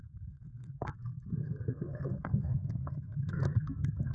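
Muffled underwater sound from a microphone submerged in seawater: a low, steady rumble of moving water with gurgling and scattered sharp clicks.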